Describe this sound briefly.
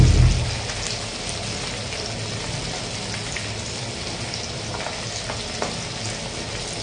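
Fish pieces deep-frying in hot mustard oil in a kadhai, a steady sizzle throughout.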